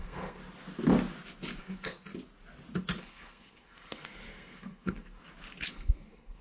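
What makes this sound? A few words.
screwdriver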